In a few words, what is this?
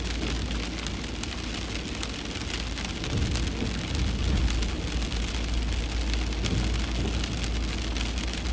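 rain on car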